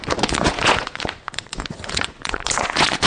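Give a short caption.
Dyneema dry bag crinkling and rustling as it is handled and folded closed, the stiff fabric giving a dense crackle.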